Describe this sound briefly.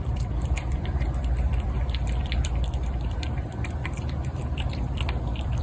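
A cat chewing and lapping up canned cat food from a plate, with many small irregular clicks and smacks. A steady low hum runs underneath.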